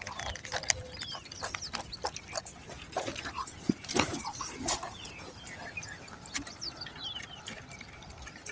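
Dogs lapping milk from a small box, heard as faint, irregular wet clicks.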